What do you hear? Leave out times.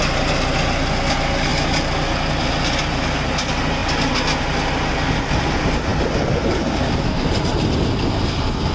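Tractor-driven round baler running, its chain-and-sprocket drive and rollers clattering steadily over the tractor engine's drone.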